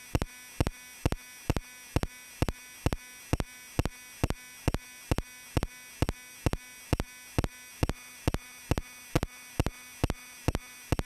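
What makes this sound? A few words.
click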